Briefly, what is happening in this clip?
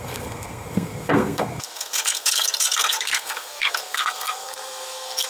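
Scattered knocks, clicks and rattles from a scooter being handled in a pickup truck's bed.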